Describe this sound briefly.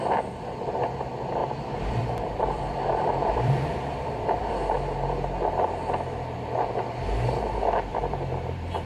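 Steady engine and road noise heard from inside the cab of a large vehicle driving along a road, with a rumble that rises and falls.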